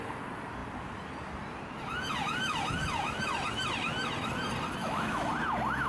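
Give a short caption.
Police car sirens yelping in a fast rise-and-fall, with traffic and engine noise underneath.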